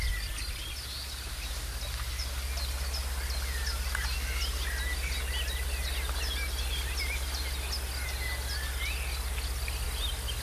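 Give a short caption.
Birds chirping and calling over a steady low rumble.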